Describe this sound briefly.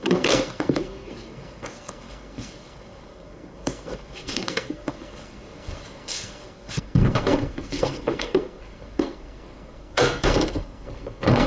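Hands handling a clear plastic food container of dough.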